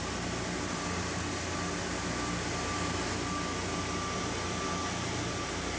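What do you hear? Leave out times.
Hartsfield-Jackson Plane Train people mover running at speed through its tunnel, heard from inside the car: a steady rumble with a constant high whine over it.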